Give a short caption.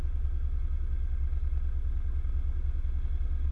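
Toyota Hilux Vigo's engine idling: a steady low rumble picked up through the bonnet the camera is mounted on.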